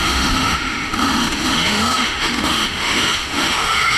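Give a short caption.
Dirt bike engine revving hard, its pitch climbing and dropping again and again as the rider works the throttle and gears over rough ground.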